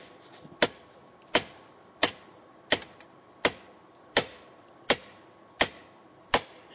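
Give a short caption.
Hand hammer forging steel on a small anvil: a few quick knocks.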